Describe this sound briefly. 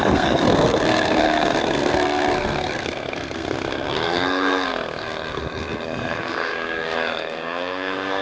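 A radio-controlled model airplane's motor and propeller whine as it flies past overhead.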